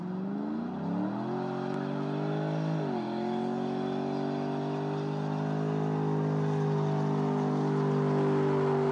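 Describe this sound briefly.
Ford Mustang GT's 4.6-litre V8 revving hard during a third-gear burnout, rear tyres spinning.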